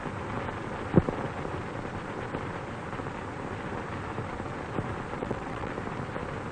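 Steady hiss with scattered crackles and pops, the strongest about a second in: the surface noise of an old optical film soundtrack.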